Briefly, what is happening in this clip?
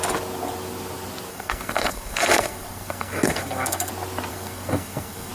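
Socket wrench on a Jeep's oil pan drain plug as it is worked loose.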